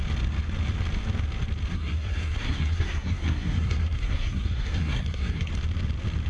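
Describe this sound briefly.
Steady wind rush and low rumble of riding an open motorcycle at highway speed, with engine and tyre noise underneath.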